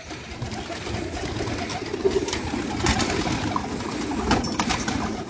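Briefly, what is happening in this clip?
Domestic pigeons cooing in a loft.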